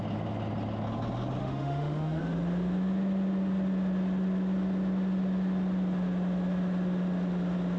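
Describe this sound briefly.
Caterpillar D9G bulldozer's turbocharged diesel engine running.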